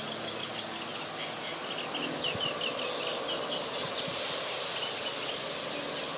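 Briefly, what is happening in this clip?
Insects chirping in quick, high-pitched runs over a faint steady outdoor hiss.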